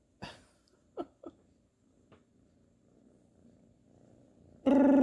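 Ginger tabby kitten purring softly and steadily while dozing. There is a click about half a second in, then two short falling squeaks, and near the end a brief, loud hum that holds one pitch.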